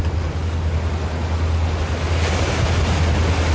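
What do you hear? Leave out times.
Bay water washing against a rocky shoreline.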